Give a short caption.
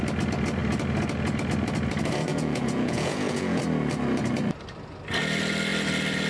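Two-stroke engines of restored Soviet-era bikes, a Jawa 350 type 634 twin and a Riga-16 moped, running and being revved up and down on a cold day.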